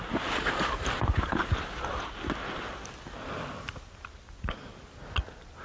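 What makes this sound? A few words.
rustling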